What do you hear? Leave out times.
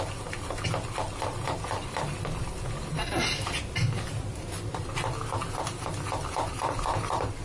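A spoon beating thick gram-flour and curd batter in a plastic bowl.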